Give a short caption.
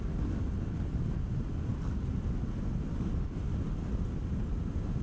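Steady wind rush over the rider's microphone, mixed with the running engine and road noise of a liquid-cooled BMW R1200GS motorcycle under way.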